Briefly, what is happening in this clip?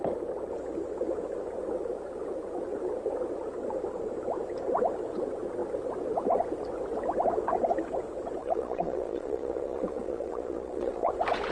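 Stream water bubbling and gurgling, heard underwater.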